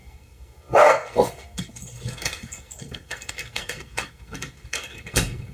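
A dog barking: two loud barks about half a second in, a run of softer short sounds, then another bark near the end.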